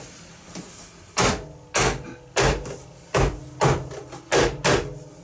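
Seven sharp knocks spread over about three and a half seconds as the plastic front bull bar of a kids' ride-on buggy is knocked by hand into place on the body.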